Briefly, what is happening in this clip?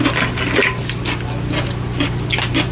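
Boiled shellfish shells crackling and clicking as they are broken and peeled by hand, mixed with chewing.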